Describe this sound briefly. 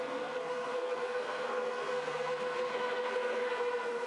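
SS8 electric locomotive and its through train approaching and running through a station without stopping.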